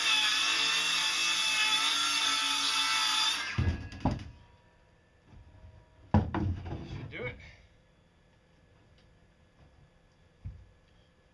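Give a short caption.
Cordless circular saw cutting through plywood.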